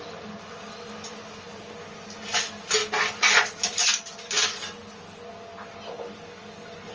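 A flurry of short rustling, scraping handling sounds from sheets of moss mat being moved and laid in a glass tank, starting about two and a half seconds in and lasting about two seconds.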